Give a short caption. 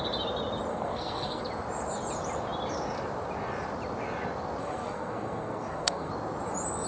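Small birds calling: several bouts of short, high chirps and twitters, over a steady low background noise.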